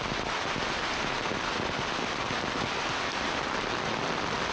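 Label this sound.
rain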